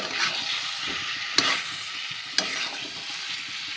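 Chicken and potato curry in ground coriander leaves sizzling in a black kadai while a flat spatula stirs and scrapes through it, with two sharp clicks of the spatula against the pan.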